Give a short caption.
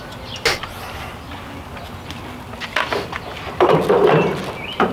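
Metal clicks and clanks of a string trimmer being lifted onto and seated in a metal Equipment Defender trimmer rack.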